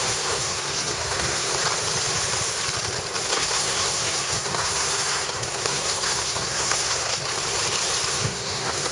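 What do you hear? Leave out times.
Wind rushing over the microphone and skis hissing over soft, slushy spring snow during a fast downhill run: a steady, loud rush of noise.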